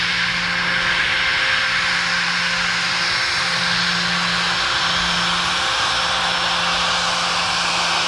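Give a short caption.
Bombardier Global 6000 business jet's twin Rolls-Royce BR710 turbofans running at taxi power: a steady whining hiss over a low hum.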